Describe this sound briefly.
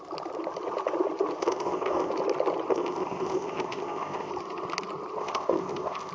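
Underwater sound picked up by a snorkeler's camera: muffled water sloshing and gurgling, with many sharp crackling clicks.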